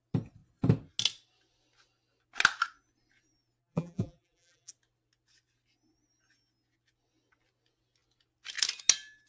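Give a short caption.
Hard plastic housing of a Makita 18V lithium-ion battery pack being pulled apart and handled: several separate bursts of sharp plastic clicks and clacks with pauses between, as the cover and housing halves unclip.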